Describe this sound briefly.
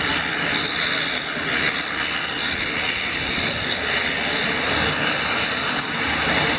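De Havilland Otter floatplane's engine and propeller droning steadily as the plane taxis on the water.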